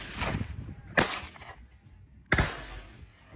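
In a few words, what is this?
gunshot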